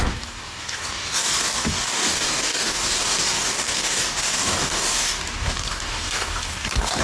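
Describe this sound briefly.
Rubbish being rummaged through by hand in a plastic wheelie bin.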